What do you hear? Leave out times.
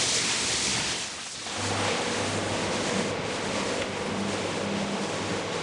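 Water jet hissing steadily as it sprays onto a soaked rug.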